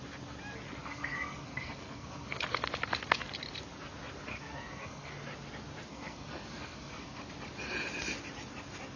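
Boxer dog making short, faint high whines over a steady low hum, with a quick run of clicks about three seconds in.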